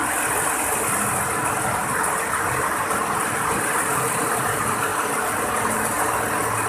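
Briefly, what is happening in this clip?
Industrial faggoting sewing machine running with a steady mechanical hum and whir.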